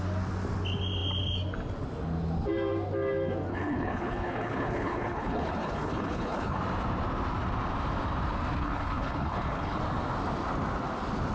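A horn sounds twice, a short blast about two seconds in and a longer one about a second later, over a low hum. Then the steady rush of wind and road noise from riding fills the rest.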